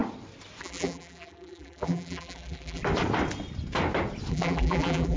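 Irregular knocks and thumps on corrugated metal roof sheeting, as a person steps and moves across it. The knocks come sparsely at first and bunch into a rapid cluster from about two and a half seconds in.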